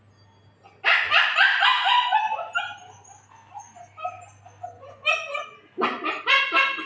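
A dog barking and yelping in high-pitched calls: a sudden long run starting about a second in, then more short yaps in the last two seconds.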